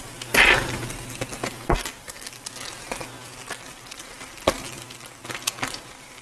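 Small plastic zip-lock bags being handled and pressed shut by hand: faint crinkling with a few sharp little clicks, the loudest about two seconds in.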